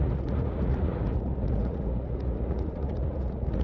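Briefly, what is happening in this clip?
Wind buffeting the microphone of an action camera on a moving bicycle.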